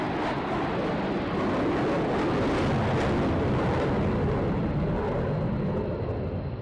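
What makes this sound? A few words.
jet engine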